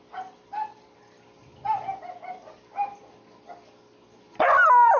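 Hound puppy giving a few faint short sounds, then near the end one loud bark that slides down in pitch into a short howl.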